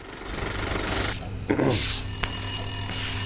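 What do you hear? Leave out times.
Old-fashioned telephone bell ringing with a bright metallic jangle.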